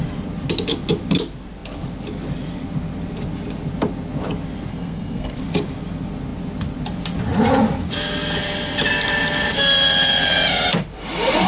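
Hercus PC 200 CNC lathe working through its program between cuts: a steady machine hum with scattered light clicks, then about two-thirds through the axis drives whine in several steady tones as the slides move the tool in. Near the end the spindle starts and its pitch rises as it spins up.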